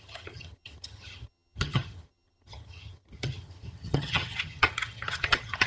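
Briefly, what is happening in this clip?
Small clicks and rustles of cardstock and the paper backing of foam adhesive dimensionals being handled, peeled and pressed onto a card panel.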